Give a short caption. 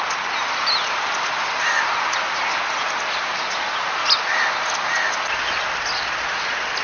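Short, high chirps and ticks from Indian silverbills (white-throated munias) calling as they forage in a flock. The calls are scattered.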